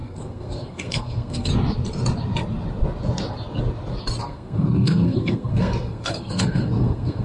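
Close-up eating sounds: chewing and lip-smacking, an irregular scatter of sharp wet clicks, with a short low mouth murmur about five seconds in.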